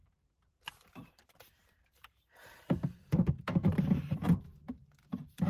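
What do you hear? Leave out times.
Knocks and thuds of a divider panel being worked into a portable fridge-freezer's compartment.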